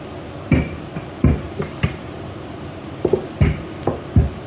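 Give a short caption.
Wooden rolling pin knocking and clacking against the countertop as pizza dough is rolled out.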